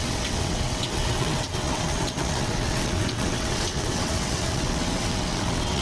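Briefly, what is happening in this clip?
3 hp high-pressure washer running steadily, its jet hissing as it sprays a scooter's body and floorboard.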